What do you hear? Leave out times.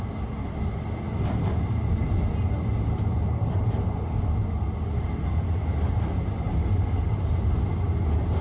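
Tram running along its track, heard from inside the car.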